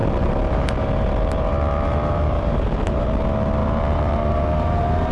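A Yamaha YZF-R1's 998cc crossplane inline-four engine running under way, its pitch rising slowly with a brief break about two and a half seconds in. A steady low rush runs underneath.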